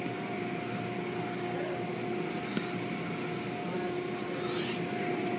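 Automatic car wash machinery running: a steady mechanical hum with a constant whine over a hiss, and a small click about three seconds in.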